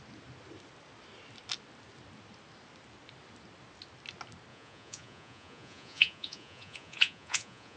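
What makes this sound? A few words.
food preparation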